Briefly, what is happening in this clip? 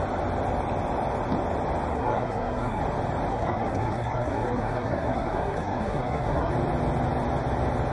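Steady outdoor background noise with no distinct event.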